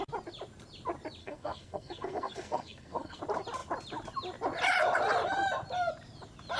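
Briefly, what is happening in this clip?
A flock of chickens clucking continuously while feeding, with many sharp pecking clicks.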